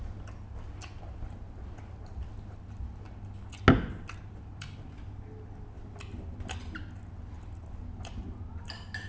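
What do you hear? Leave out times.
A person eating rice and fish curry by hand.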